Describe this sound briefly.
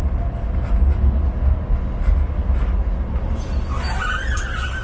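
Cabin sound of a Sheffield Supertram tram running along the line: a steady low rumble of wheels on rails.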